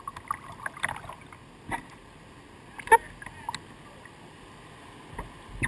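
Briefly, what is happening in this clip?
Water rushing and splashing against the bow of a plastic whitewater kayak, with scattered short paddle splashes.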